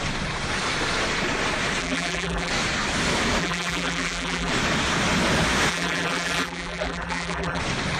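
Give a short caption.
A multi-storey building collapsing: a continuous loud noise of falling masonry and rubble.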